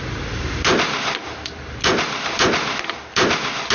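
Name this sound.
pistol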